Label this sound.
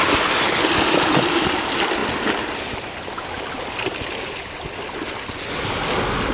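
sea waves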